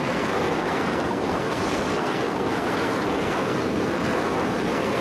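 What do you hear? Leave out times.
Steady rushing road and wind noise from a car moving along at road speed, with no distinct events.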